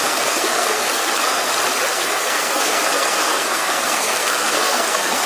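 Shallow creek flowing over riffles, a steady, even noise of running water.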